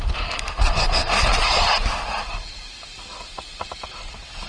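Gusty wind buffeting the microphone, with small waves washing onto a stony shore. It is loudest in the first half and eases after about two and a half seconds.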